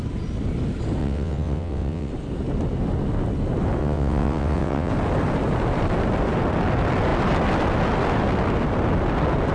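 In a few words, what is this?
motorbike ride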